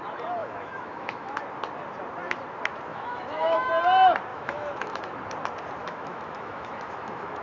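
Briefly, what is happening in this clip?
Voices of players and onlookers calling out across an open football pitch, with scattered short sharp knocks and claps.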